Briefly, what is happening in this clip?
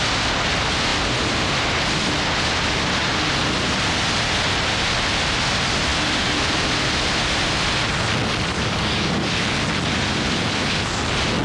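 Heavy wind rush on the microphone over a BMW S1000R's inline-four engine cruising at freeway speed, its note holding steady under the wind.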